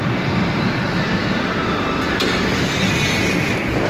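Sigma passenger elevator arriving and its doors opening: a steady background hum, with a single sharp clack about two and a half seconds in as the door mechanism releases.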